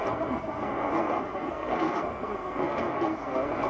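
Medium-wave AM broadcast on 1540 kHz playing through the Qodosen DX-286 portable radio's small speaker: indistinct, muffled speech buried in steady static from a weak station.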